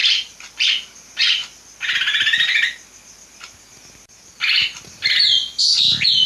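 Cucak ijo (greater green leafbird) singing: three short sharp calls about half a second apart, then a longer buzzy trill. After a pause of about a second and a half comes a fast run of varied whistles with sliding, falling notes.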